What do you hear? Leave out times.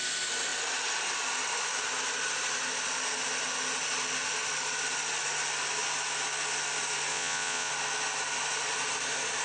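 Vacuum pump of a PVC membrane vacuum press running steadily, a loud even hiss with a faint whine, as the press pulls suction on the foil-covered cabinet door.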